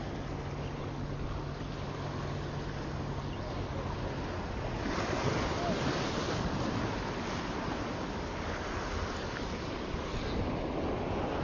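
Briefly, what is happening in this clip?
Sea waves washing in at a jetty, with wind buffeting the microphone.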